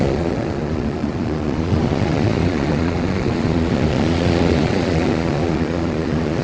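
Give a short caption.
Ocean surf breaking and washing up a steep cobble beach.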